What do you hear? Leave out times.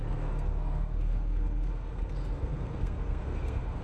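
A vehicle driving along an unpaved dirt road: a steady low rumble of engine and tyres, with scattered small clicks and rattles.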